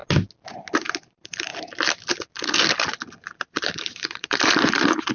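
Foil wrapper of a 2015 Donruss soccer card pack crinkling and tearing as it is ripped open by hand, in a run of short, irregular crackles.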